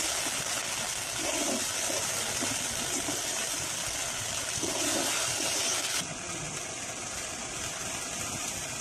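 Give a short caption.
Spiced tomato masala sizzling in a karai just after sour yogurt has been added, stirred with a metal spatula.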